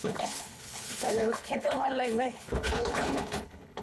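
Kitchen clatter of metal and knocks at a steel sink as raw chicken is handled and cut on a boti blade, with a sharp knock about a quarter-second in. A voice talks through the middle.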